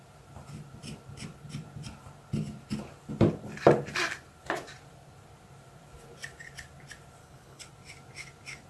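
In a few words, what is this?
carving knife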